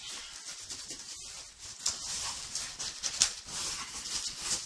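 Paper and cardboard packaging rustling and crinkling as it is handled, with a few sharper crackles, the loudest a little past the middle.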